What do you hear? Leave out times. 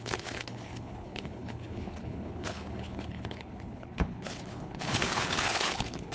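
Foil trading-card pack wrappers crinkling and being crumpled as packs are opened, in irregular bursts, with a few sharp clicks between them.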